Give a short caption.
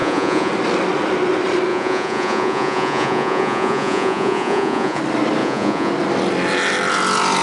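Racing truck engines running at speed as a pack laps the short oval.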